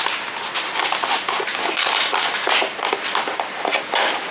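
Hands handling a plastic jug and twisting off its plastic screw cap: a run of small clicks and scrapes, loudest about two seconds in and again near the end.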